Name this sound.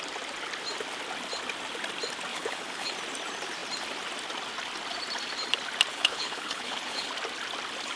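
stream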